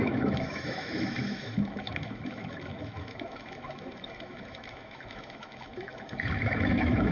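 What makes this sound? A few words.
regulator bubbles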